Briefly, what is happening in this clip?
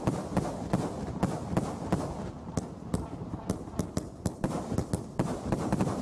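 An 80-shot firework cake (barrage) firing shot after shot.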